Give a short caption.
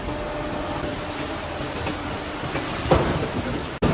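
Pallet-rack upright column roll forming line running.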